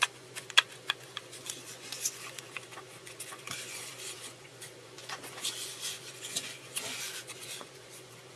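Angle grinder motor parts being handled and fitted together by hand: the black plastic rear end piece worked onto the stator over the armature's commutator end. Two sharp plastic clicks come in the first second, then scattered scraping and rubbing of plastic on metal, over a faint steady hum.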